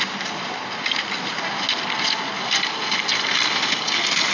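Cross-country skis sliding over packed snow and ski poles planting: a steady hiss broken by short, irregular crunching clicks.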